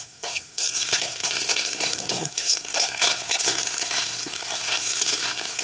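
Tomato going into hot oil in a pan: a few clicks, then from about a second in a dense frying sizzle, with a spoon stirring and clacking against the pan.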